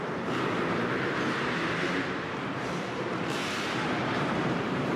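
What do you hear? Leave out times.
A pack of motocross dirt bikes racing, their engines revving up and down through the turns.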